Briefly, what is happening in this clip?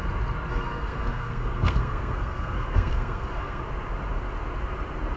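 Steady low road and tyre rumble of a car cruising at highway speed, heard inside the cabin through a dashcam microphone.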